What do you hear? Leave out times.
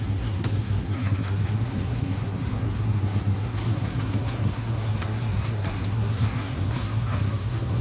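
Egg fried rice sizzling on a steel teppanyaki griddle, the sizzle rising as soy sauce hits the hot plate. Metal spatulas scrape and click against the griddle a few times as the rice is chopped and turned, over a steady low hum.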